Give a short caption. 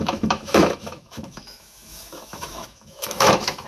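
Fingerboard being ridden on a small grip-taped ramp: the plastic wheels roll and scrape, and the board clacks sharply again and again as it is popped and landed.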